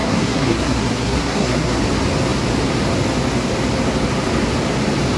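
Steady machinery noise: a constant rushing hiss over a low rumble, with no breaks or separate events.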